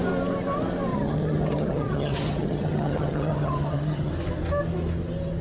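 Several people chatting outdoors over a steady low hum.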